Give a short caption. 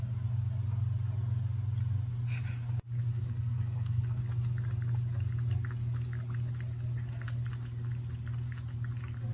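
Electric cat drinking fountain running: its submersible pump hums steadily while water trickles from the faucet spout into the basin.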